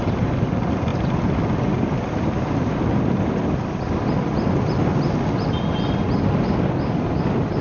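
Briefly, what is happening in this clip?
Motorbike engine running steadily at cruising speed, heard from the moving bike, with wind rushing over the microphone.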